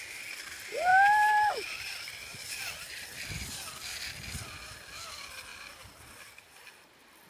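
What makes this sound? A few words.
zip line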